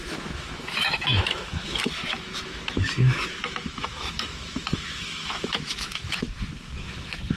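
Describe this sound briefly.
Aluminium tubes and fittings clicking, tapping and clattering as they are slotted together by hand.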